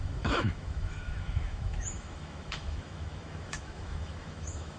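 A single short cough about half a second in, over a steady low rumble of wind on the microphone, followed by two sharp clicks about a second apart and a few faint high bird chirps.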